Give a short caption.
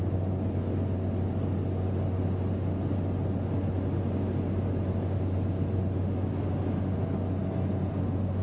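Cabin noise of a small propeller plane climbing shortly after takeoff: a loud, steady engine and propeller drone.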